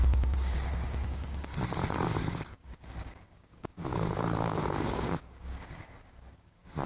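Snoring in a slow rhythm: four snores, one about every two and a half seconds, with quieter pauses between.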